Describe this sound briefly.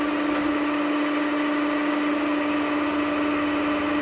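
Vertical milling machine cutting a hexagon flat with an end mill under power feed: a steady running tone from the spindle over an even cutting hiss, unchanging throughout. The feed rate is well matched to the cut.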